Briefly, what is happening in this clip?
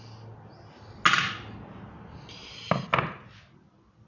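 Hand tools handled and set down on a workbench.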